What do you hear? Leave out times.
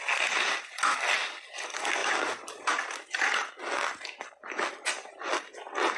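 Close-miked crunching of big bites of a frozen layered ice sandwich, the ice cracking and crackling between the teeth as it is chewed.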